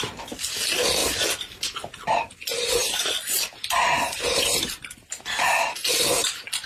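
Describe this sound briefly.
Close-miked eating: noodles slurped off chopsticks and apple flesh bitten and chewed, an irregular run of wet slurps, crunches and mouth smacks.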